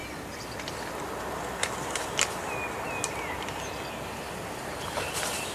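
Forest ambience: a steady background hiss with several short bird chirps, and a few sharp clicks and rustles of dry fallen leaves, one and a half to two and a half seconds in and again near the end, as someone kneels and moves on them.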